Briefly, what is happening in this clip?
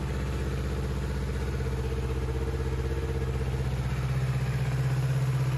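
Kawasaki Z650's parallel-twin engine idling steadily through an aftermarket Akrapovic exhaust.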